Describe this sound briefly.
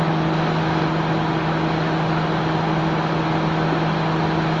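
Car engine running, heard close up in the engine bay: a steady mechanical hum and whir.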